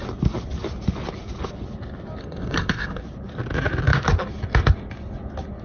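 Hard plastic parts of a 3D-printed resin-draining adapter being handled and fitted onto a resin bottle: faint rubbing, then a few sharp clicks and a short scrape about two-thirds of the way in.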